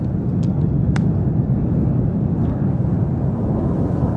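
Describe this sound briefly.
Steady low outdoor rumble.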